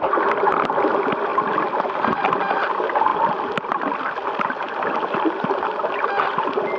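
Underwater sound among spinner dolphins: a steady wash of water noise thick with crackling clicks, and one short high whistle about six and a half seconds in.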